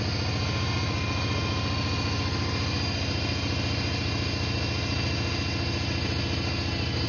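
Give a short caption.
Bolens QT16 tractor engine running steadily just after a cold start, with the choke still on, heard from inside the tractor's cab.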